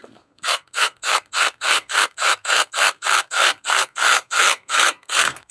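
Milwaukee M12 Fuel cordless ratchet spinning a brake caliper slide bolt in, a steady run of evenly spaced clicking pulses, about three a second, starting about half a second in.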